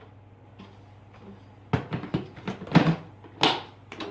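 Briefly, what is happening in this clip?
Bagless Electrolux UltraFlex canister vacuum running with its high-wattage motor.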